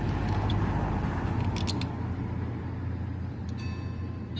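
A car engine idling with a steady low hum, with a few sharp metallic clicks in the first two seconds as jumper-cable clamps are worked onto a battery terminal during a jump start.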